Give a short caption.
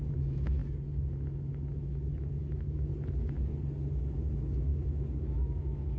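Cabin noise of an ATR turboprop airliner rolling on the ground.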